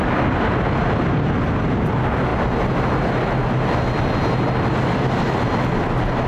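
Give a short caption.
Jet airliner engines running loud and steady from a heavy aircraft, most likely a Boeing 777.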